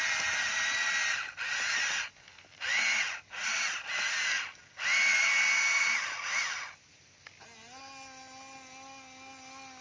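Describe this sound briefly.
Electric motors and gearboxes of a Huina radio-controlled toy excavator whining as the arm and bucket work, stopping and starting several times with short gaps.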